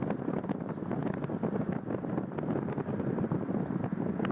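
Wind buffeting the microphone, a loud rough rumble with scattered crackles.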